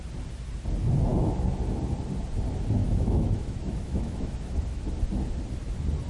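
Thunder rumbling in a thunderstorm: it starts about half a second in, swells twice and keeps rolling, over a steady hiss of rain.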